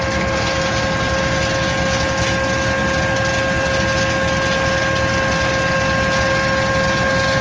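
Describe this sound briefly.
Tractor-mounted GIAMPI STAR 1800 Plus nut harvester running steadily with its tractor engine: a constant machine whine over a low engine rumble.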